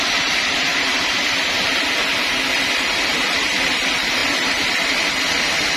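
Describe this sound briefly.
Band sawmill running with a steady, even whir that does not break or change.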